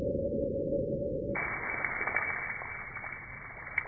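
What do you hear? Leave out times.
Splash of a burst water balloon and rain on wet patio slabs, heard slowed down.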